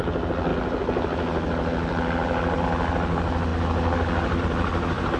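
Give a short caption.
Helicopter in flight: a steady turbine whine over the rhythmic chop of the rotor blades.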